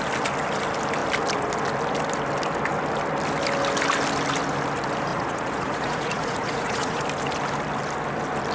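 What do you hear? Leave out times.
Water lapping and trickling along the riverbank, over a steady low hum with a few held tones from the large container ship passing close by. A few sharp clicks stand out briefly.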